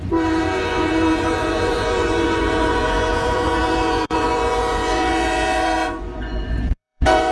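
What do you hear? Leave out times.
Union Pacific SD70ACE locomotive horn sounding a chord in long blasts with a short one between: the long-long-short-long signal for a grade crossing. A steady low rumble from the approaching train runs underneath.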